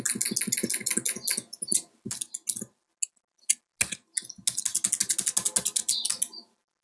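Typing on a computer keyboard: a quick run of keystrokes, a few scattered single key presses, then a second quick run.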